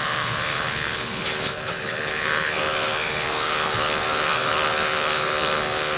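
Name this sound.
hair clippers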